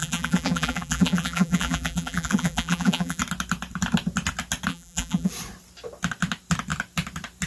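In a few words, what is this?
mechanical keyboard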